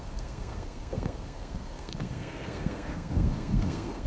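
Rustling and shuffling of a congregation getting to its feet, with a few small knocks.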